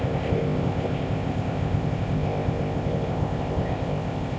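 Steady low hum and rumble inside a Kintetsu 6020-series commuter train car, heard through the car at a station platform.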